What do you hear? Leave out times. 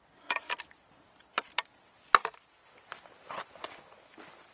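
A shovel blade knocking and scraping against stones while wet clay is pressed into the gaps of a rock oven wall. It makes a series of sharp, irregular knocks, many in quick pairs.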